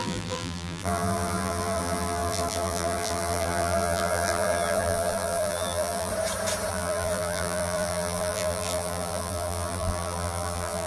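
Lawn sprinkler spraying a jet of water: a steady hiss under a steady low hum, with a few faint irregular ticks.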